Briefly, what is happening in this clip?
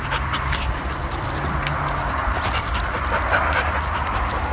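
Kars shepherd dog panting, with scattered snaps and crackles of dry twigs and brush as it moves through them.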